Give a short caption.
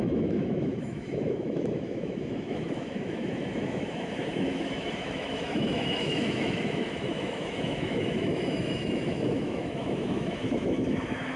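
ScotRail Class 334 Juniper electric multiple unit running into the platform: a steady rumble of wheels on the rails.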